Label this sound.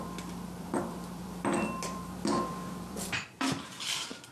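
glass bowl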